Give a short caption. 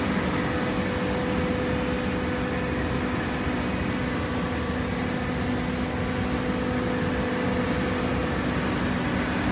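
Horizontal hydraulic baler's power unit running.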